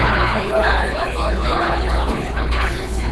中山區康樂里, Taipei City - Inside the coffee shop
In the coffee shop
Please turn up the volume a little
Binaural recordings, Sony PCM D100 + Soundman OKM II